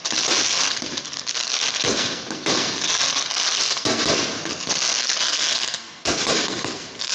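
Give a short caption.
Aerial firework shells bursting overhead: repeated sharp bangs, some in quick pairs, over dense crackling from gold crackling stars.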